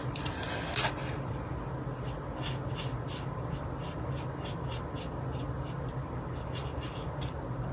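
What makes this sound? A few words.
stippling brush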